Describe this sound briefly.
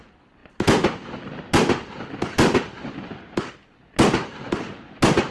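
A 49-shot, 30 mm calibre Brocade War 49 firework cake firing.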